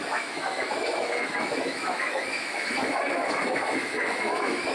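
Toy radio-controlled helicopter's small electric motors whining steadily at a high, slightly wavering pitch, over the hubbub of a crowded shopping mall.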